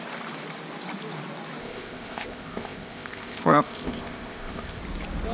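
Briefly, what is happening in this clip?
Kayak being paddled: water splashing and dripping from the paddle blades and lapping at the hull, a steady wash with small ticks of drips.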